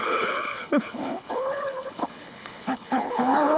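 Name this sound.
chicken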